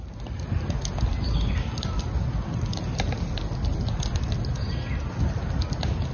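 Scattered light clicks and scrapes of a utensil in a skillet as scrambled egg is scooped out, over a steady low rumble of wind or handling noise.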